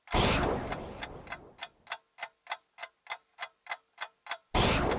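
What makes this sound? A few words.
ticking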